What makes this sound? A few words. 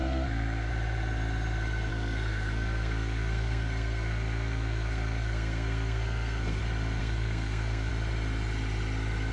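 engine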